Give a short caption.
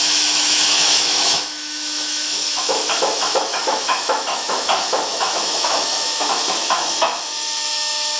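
Plasma cutter cutting steel.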